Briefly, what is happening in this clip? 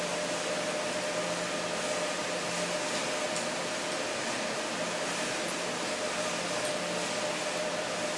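Steady machine hum.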